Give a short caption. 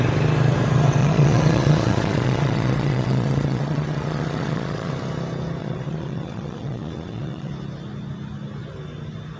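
Traffic on a road.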